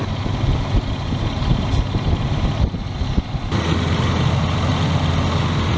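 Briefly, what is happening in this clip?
1999 Ford Explorer 4.0L SOHC V6 idling steadily with its rough idle, while an aerosol spray is hissed around the intake hoses to find the vacuum leak behind it.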